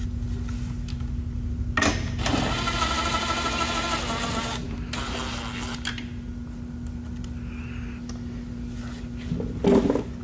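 DeWalt cordless drill running once for about two seconds, driving a screw back into the belt sander's plastic housing, with a sharp click just before it and a couple of knocks near the end. A steady low hum runs underneath.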